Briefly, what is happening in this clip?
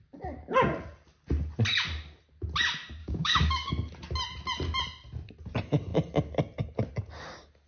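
Eight-week-old Border Terrier puppy yapping in short, high-pitched bursts while tugging at a toy.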